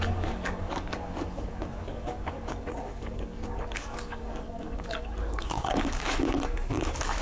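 Close-up mouth sounds of a person chewing food, with small crunches throughout and a run of louder crunchy bites about five and a half seconds in.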